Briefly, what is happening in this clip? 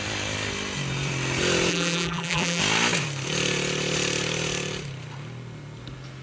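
A youth dirt bike's engine revving up and down as it is ridden around a dirt motocross track.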